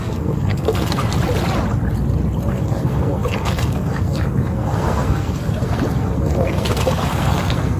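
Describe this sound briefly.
Small waves washing against shoreline rocks in soft, uneven swells over a steady low rumble of wind on the microphone.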